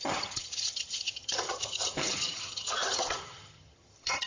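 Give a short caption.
Metal clinking and rattling as a scarifier cutter drum, with its loose cutters, and the mounting bolts are handled and set down, with a few short squeaks between the clinks.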